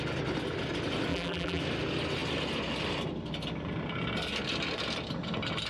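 Steady mechanical drone of the boat's engine running with the electric drum anchor winch paying out chain over the bow roller.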